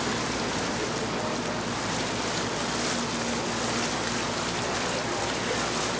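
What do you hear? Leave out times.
Steady rushing wash of wind and water, with a faint low hum underneath.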